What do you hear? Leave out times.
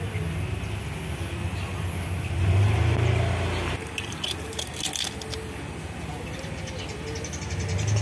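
A chicken egg being cracked and its shell picked apart by hand. There are a few sharp clicks and clinks of shell against shell and glass.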